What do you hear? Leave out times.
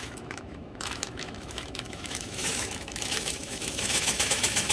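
Scattered sharp plastic clicks and taps as low-profile optical switches are pushed into a Keychron K3 keyboard's hot-swap sockets.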